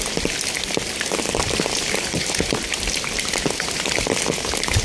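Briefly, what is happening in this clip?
Rain falling steadily onto a surface: an even hiss with many separate, sharp raindrop impacts throughout.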